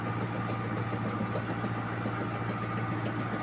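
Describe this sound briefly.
Farm tractor engine running steadily as the tractor drives along with a fertilizer spreader mounted.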